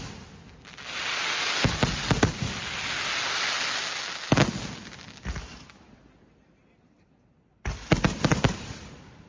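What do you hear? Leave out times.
Aerial firework shells bursting in rapid volleys of sharp bangs, with long stretches of hissing from the falling sparks between the volleys.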